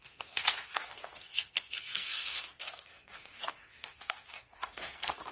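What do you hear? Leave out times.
Paper pages of a thick handmade junk journal being turned and handled by hand: a run of rustles and soft flicks.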